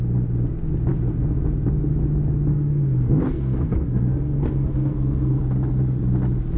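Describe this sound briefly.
2003 Ford Mustang SVT Cobra's supercharged 4.6-litre V8, heard from inside the cabin, pulling up through the gears of its manual gearbox. The engine note climbs several times, dropping at each shift.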